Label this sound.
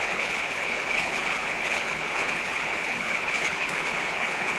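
rain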